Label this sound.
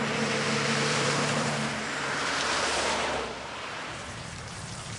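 rain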